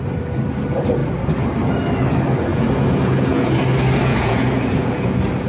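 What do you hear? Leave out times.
Stainless-steel passenger coaches of a departing Indonesian train rolling past at low speed.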